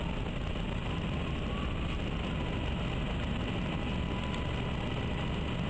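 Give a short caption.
Inside an Orion V transit bus under way: the Detroit Diesel Series 50G natural-gas engine gives a loud, steady low rumble, mixed with road and body noise.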